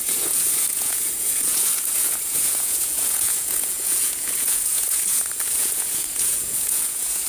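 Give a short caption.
Resam (iron fern) thicket being trampled underfoot.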